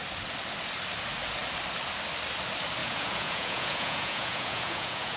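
Steady rushing and splashing of hot-spring water running into outdoor thermal pools, a little louder around the middle.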